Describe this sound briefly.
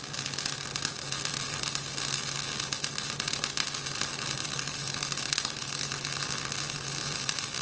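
Electric arc welding on a steel trailer hitch: the arc's steady crackling sizzle, full of fine pops, over a steady low hum.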